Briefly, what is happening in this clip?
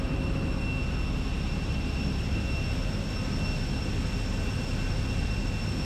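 Steady jet whine and low drone of aircraft on an airport apron.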